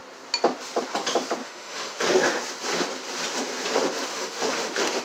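A person chewing a mouthful of cheesy noodles and shrimp, with a sharp click of the fork about half a second in, then a steady run of close wet chewing sounds.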